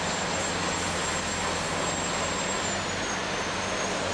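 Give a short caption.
Heavy diesel engines of an articulated dump truck and a mired tipper truck running steadily under load as the tipper is towed out of deep mud.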